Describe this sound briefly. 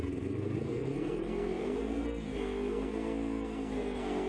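Yamaha YZF-R3's parallel-twin engine revved through a Yoshimura R77 dual-outlet full exhaust system.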